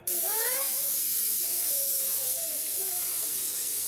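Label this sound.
hiss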